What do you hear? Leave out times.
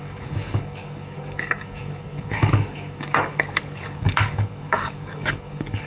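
Scattered light taps and soft knocks as tomato pieces are placed by hand from a glass bowl onto raw chicken thighs in two glass baking dishes.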